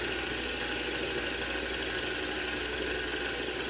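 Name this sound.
fidget spinner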